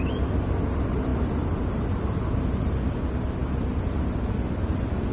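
Insects trilling steadily in one continuous high-pitched drone, with two short rising chirps right at the start over a low background rumble.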